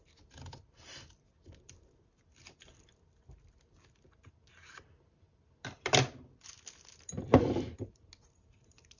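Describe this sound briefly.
Close handling sounds of a paper drink carton and a glass of ice cubes: scattered clicks, rustles and tearing as the carton is picked up and opened.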